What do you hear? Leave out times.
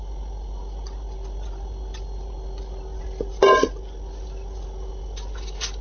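Kitchenware being handled.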